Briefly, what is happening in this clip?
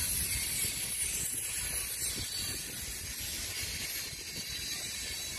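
CSX freight train's cars rolling past, wheels rumbling and clattering on the rails.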